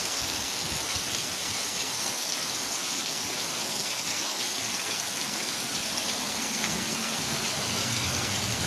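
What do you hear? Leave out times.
Heavy rain pouring down in a steady hiss.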